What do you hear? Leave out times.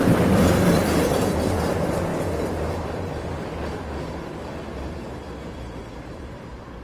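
Tram passing and pulling away along its tracks.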